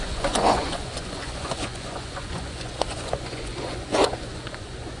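Fabric backpack pouch being handled: faint rustling and scraping of the pouch material, louder twice, about half a second in and just after four seconds, with a few soft ticks between.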